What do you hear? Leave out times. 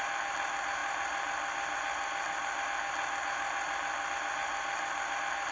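Sound decoder in an HO-scale model of the JŽ 666-001 General Motors diesel locomotive, playing a diesel engine that settles and idles steadily through the model's small speaker.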